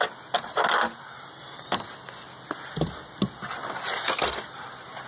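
Irregular wooden knocks and scrapes as a wooden guide board fitted with an aluminium rail is lifted off a log and handled, with the loudest clatter about a second in and another cluster around four and a half seconds.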